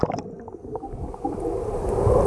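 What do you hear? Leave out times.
Wave pool water rushing and splashing at the surface.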